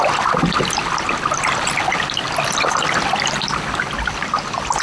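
Water splashing and trickling as a hooked fish thrashes at the surface beside a kayak. Near the end comes a short, louder splash as the angler's hand goes into the water to land it.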